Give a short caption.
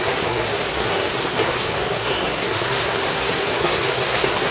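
Steady rushing wash of ocean surf, with faint splashes from the waves now and then.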